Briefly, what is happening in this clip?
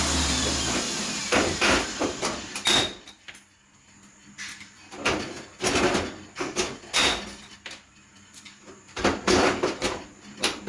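Aluminium floor slats being fitted into an aluminium cabinet frame.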